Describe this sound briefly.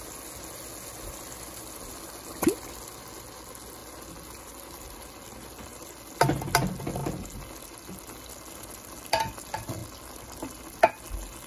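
Cubed upo (bottle gourd) sizzling in a pot with sautéed ground pork and onions, stirred with a spatula that scrapes and knocks against the pot.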